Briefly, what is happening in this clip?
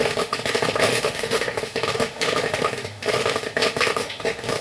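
Corn popping in a gas-heated popcorn machine kettle.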